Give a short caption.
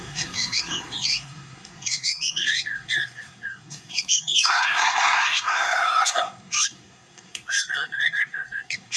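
Caged drongo singing a long, varied run of quick whistles, chirps and chattering notes, mixed with harsh rasping bursts.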